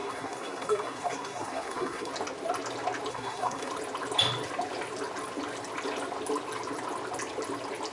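Aquarium water trickling and splashing, with a low steady hum underneath and one sharp click about four and a half seconds in. The sound fades out at the very end.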